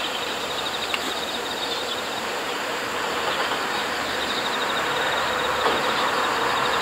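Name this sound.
insect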